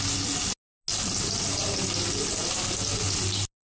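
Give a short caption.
Steady sizzling hiss, broken by a few brief silences.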